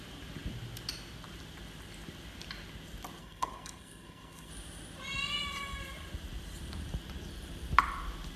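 A baby macaque gives one short, high-pitched call lasting about a second, a little past the middle, with a few faint clicks and taps around it.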